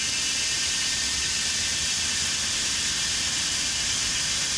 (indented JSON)
{
  "title": "桃米里埔里鎮, Taiwan - Cicadas and Frogs",
  "date": "2015-06-10 18:46:00",
  "description": "Cicadas cry, Frogs chirping\nZoom H2n MS+XY",
  "latitude": "23.94",
  "longitude": "120.93",
  "altitude": "471",
  "timezone": "Asia/Taipei"
}